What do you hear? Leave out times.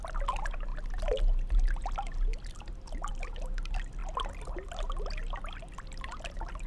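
Shallow stream water rushing and gurgling over rocks, continuous and uneven, over a steady low rumble.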